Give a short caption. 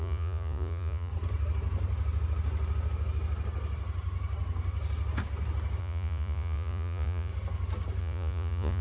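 Engines running across a run of separate clips: first a steady engine hum.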